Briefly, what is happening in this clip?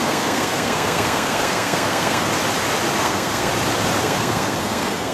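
Ocean surf breaking and washing over a rocky shore: a loud, steady rush of water that swells and eases a little as the waves come in.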